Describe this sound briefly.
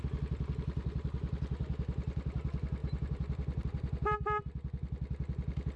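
Royal Enfield Classic 500 single-cylinder engine running at low speed with a steady, even beat.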